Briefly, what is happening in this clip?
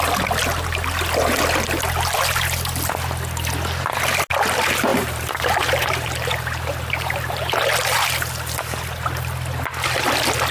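Water splashing and trickling in short, irregular bursts, over a faint steady low hum.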